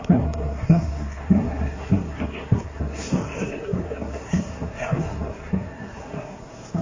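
An animal calling repeatedly in short, evenly spaced calls, a little under two a second, over a low steady hum that fades out about five seconds in.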